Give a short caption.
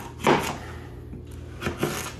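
Kitchen knife cutting butternut squash on a cutting board: irregular knocks of the blade on the board.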